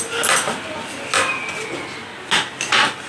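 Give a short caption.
Wooden rolling pin rolling out wheat-flour naan dough on a wooden board, with a dozen or so short clacks and knocks of the pin against the board at uneven intervals.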